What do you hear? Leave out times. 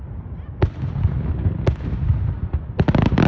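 Fireworks display: aerial shells bursting one after another in many sharp bangs over a low rolling rumble.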